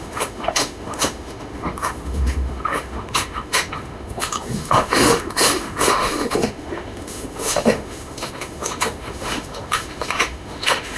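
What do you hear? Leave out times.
Close-up eating sounds: wet chewing and lip smacking on braised meat, with many irregular sharp clicks, the squelch of sauce-coated meat torn apart in plastic-gloved hands, and a spoon scraping in a jar of chili sauce.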